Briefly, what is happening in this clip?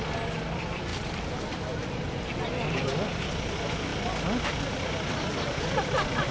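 Street noise with vehicles running and indistinct voices of people nearby, no one speaking clearly.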